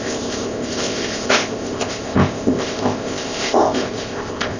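Background noise of a busy commercial kitchen: a steady equipment hum with a few knocks and clinks of pots and utensils, the loudest about three-quarters of the way through.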